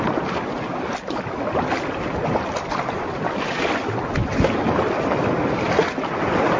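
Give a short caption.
Choppy sea water splashing and sloshing around a sea kayak, with wind buffeting the microphone.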